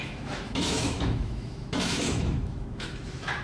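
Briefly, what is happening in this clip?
Handling noises from assembling a steel-framed bike shelter's roof.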